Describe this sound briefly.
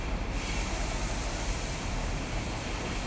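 Truck-mounted crane's engine running steadily during a lift: a continuous low rumble under a broad hiss.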